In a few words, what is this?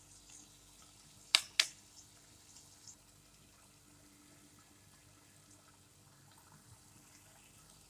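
frying food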